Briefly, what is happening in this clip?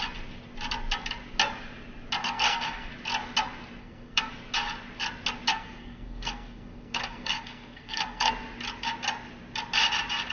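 Electroacoustic texture of clicks and rubbing, scraping sounds.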